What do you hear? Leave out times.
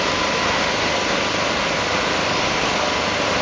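Heavy-haulage truck's diesel engine running steadily at an even level, with no sudden changes.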